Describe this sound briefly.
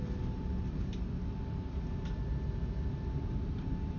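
Airbus A380 engines at takeoff power, heard inside the upper-deck cabin as a steady, heavy rumble with a thin steady tone over it, through the takeoff run and liftoff.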